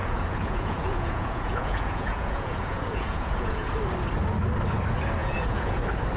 Teatralna, Gorzów Wielkopolski, Polska - Little stream near the Warta river
Little stream near the Warta river.
województwo lubuskie, Polska, 23 April